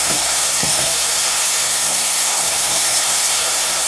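Chopped onion, garlic and tomato frying in oil in a pan: a steady sizzling hiss.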